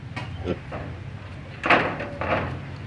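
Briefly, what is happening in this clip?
A few short scraping strokes of a knife paring a vegetable over an aluminium pot.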